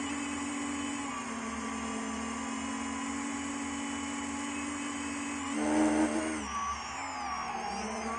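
FPV quadcopter's iFlight XING 2814 brushless motors spinning 10-inch three-blade props, humming steadily at cruise. About five and a half seconds in they surge loudly on a burst of throttle, and then the pitch swings up and down as the throttle changes during manoeuvres.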